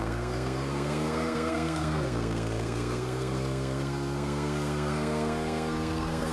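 Honda CRF125F's single-cylinder four-stroke engine pulling hard under throttle: revs climb, drop sharply at an upshift about two seconds in, then climb steadily again in the next gear.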